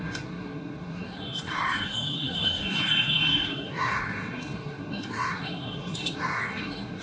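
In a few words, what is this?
crow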